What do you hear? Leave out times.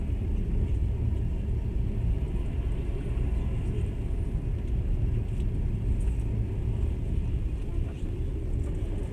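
Passenger train running steadily, heard from inside the carriage: a continuous low rumble of the wheels on the rails, with no distinct rail-joint clicks.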